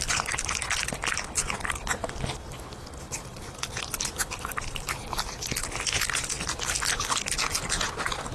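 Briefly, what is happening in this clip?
A corgi chewing and crunching raw meat hand-fed to it: a steady run of irregular wet crunches and bites.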